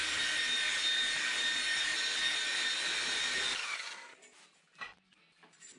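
Electric rotary polisher with a foam pad running steadily while buffing a painted boot lid, then switched off about three and a half seconds in, its whine falling away as it spins down. After that come soft rubbing and a few light knocks as the panel is wiped with a cloth.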